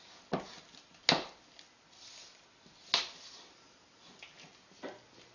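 Spatula stirring thick muffin batter in a mixing bowl, folding in blueberries: about five sharp knocks of the spatula against the bowl, spread unevenly, with soft scraping between.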